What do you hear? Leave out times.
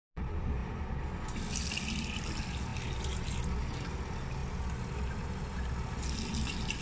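Tap water running steadily into a stainless steel sink, rushing with a bright hiss.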